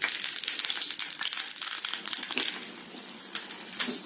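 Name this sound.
sizzling ghee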